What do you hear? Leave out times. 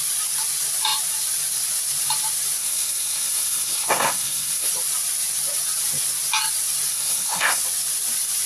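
Sliced pork, pork sausage and garlic frying in oil in a nonstick pan: a steady sizzle with scattered pops and crackles of spitting fat.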